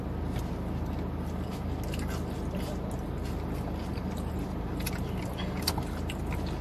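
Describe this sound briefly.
A person biting into and chewing a mouthful of burrito, with small wet clicks from the mouth over a steady low hum.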